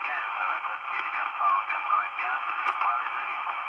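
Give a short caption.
Marko CB-747 CB radio's speaker playing the 11-metre band: a steady, band-limited hiss of static with faint, garbled voices of distant stations coming through it.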